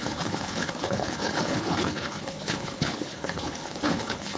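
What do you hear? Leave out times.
Paint-coated reformed gym chalk crushed and crumbled between bare hands over loose chalk powder: a steady dense crunching and crackling of many small breaks.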